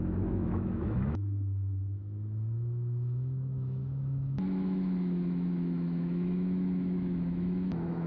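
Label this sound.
jet ski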